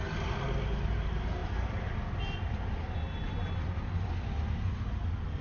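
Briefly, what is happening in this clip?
Steady low rumble of street traffic.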